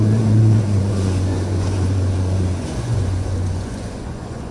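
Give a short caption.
Yamaha WaveRunner personal watercraft engine running and revving up and down in pitch as it turns, over a steady wash of spray and wind noise.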